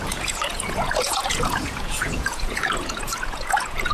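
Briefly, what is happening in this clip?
River water running over a shallow bed, with an irregular patter of small splashes and gurgles.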